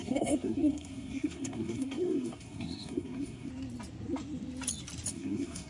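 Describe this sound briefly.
Domestic pigeons cooing continuously, low warbling coos running into one another, with a few sharp knocks along the way.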